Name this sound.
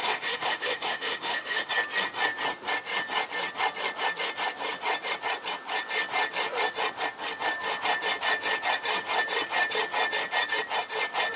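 hand saw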